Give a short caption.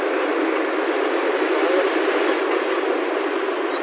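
Steady diesel engine running from a Hyundai crawler excavator and a tipper truck drawing up beside it, with no separate knocks or clanks.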